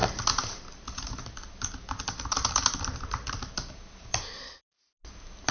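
Typing on a computer keyboard: a quick, faint run of key clicks, broken by a short moment of dead silence near the end.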